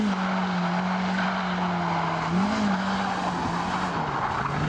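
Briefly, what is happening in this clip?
Rally car engine revving hard, its pitch repeatedly climbing and dropping as the driver works the throttle and gears on a dirt stage.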